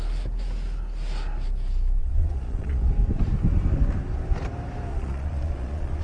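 Mercedes-Benz convertible driving with the roof down: low engine, tyre and wind rumble, growing louder about two seconds in.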